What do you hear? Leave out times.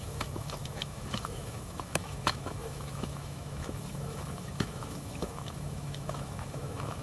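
Footsteps on a rocky dirt hiking trail.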